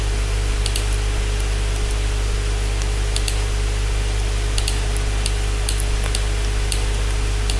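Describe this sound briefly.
Scattered sharp clicks of a computer keyboard and mouse, singly and in small groups, over a steady low electrical hum.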